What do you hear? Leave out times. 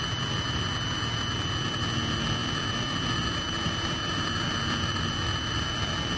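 A military helicopter's turbine engine running on the ground: a steady high-pitched whine over an even rushing noise.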